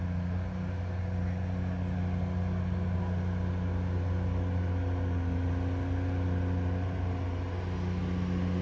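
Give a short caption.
Ventrac 45RC compact tractor's engine running steadily at an even speed.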